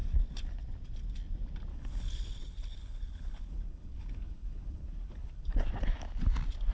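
Wind rumbling on the microphone aboard a small boat, with knocks, clicks and scrapes of a spinning rod and reel being worked against a hooked fish. A sharp knock comes less than half a second in, a brief high hiss around two and a half seconds in, and a cluster of clicks and scrapes near the end.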